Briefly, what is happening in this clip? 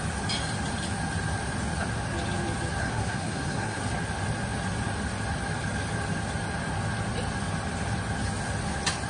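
Dakgalbi simmering in a non-stick wok as a wooden spatula stirs it, over a steady mechanical drone.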